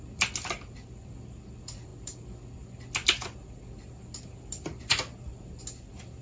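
Clicking at a computer keyboard and mouse: scattered sharp clicks, grouped in small clusters about half a second, three seconds and five seconds in, with fainter ticks between, over a faint steady low hum.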